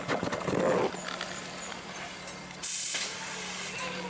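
Fire hose nozzle opened about three seconds in: a sudden loud hiss of water spray that carries on steadily, over a steady low hum. In the first second there is a clatter of knocks.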